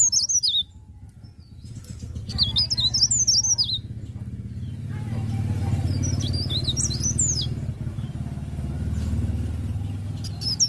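Caged cikrak daun (blerengan) leaf warbler singing in short bursts of quick, high twittering phrases, four bursts of one to two seconds with pauses between. A steady low rumble runs underneath, swelling through the middle.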